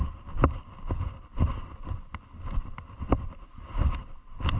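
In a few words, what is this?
footsteps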